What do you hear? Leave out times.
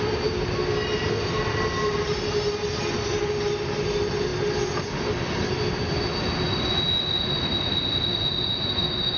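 Freight cars rolling past on a tight curve, their wheel flanges squealing in steady high-pitched tones over the continuous rumble of steel wheels on rail.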